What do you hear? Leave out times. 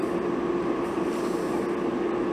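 Steady drone of the running forge, with a constant low hum.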